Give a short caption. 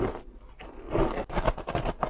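Frozen matcha ice being bitten and chewed close to the microphone.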